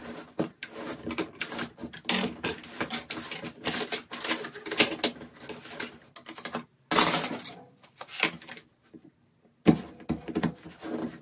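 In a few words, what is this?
power tool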